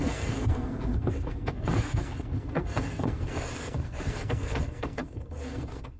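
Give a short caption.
Cockpit sheet winch on a small sailing yacht clicking as a sheet is hauled in during a tack, with irregular knocks and rattles from lines and gear over a low wind rumble.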